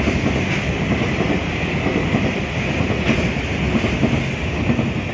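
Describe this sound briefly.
Freight train hauled by an EH500 electric locomotive passing at high speed.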